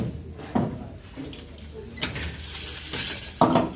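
Metal hand tool knocking and clinking against the steel edge of a Toyota Camry door: a sharp knock at the start, another under a second later, a stretch of scraping and clinking, then another knock near the end.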